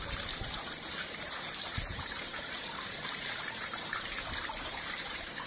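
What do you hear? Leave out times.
Fountain water from a 40-watt submersible pump spraying up and splashing steadily back into a plastic tub.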